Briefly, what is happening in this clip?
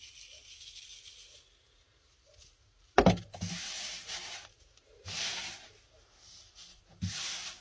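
Baking-soda powder being sifted through a fine mesh sieve: a soft, steady hiss in two long stretches with a short pause between.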